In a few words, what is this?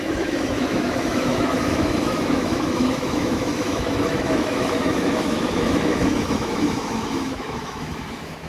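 train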